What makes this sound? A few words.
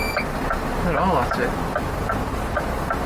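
turn signal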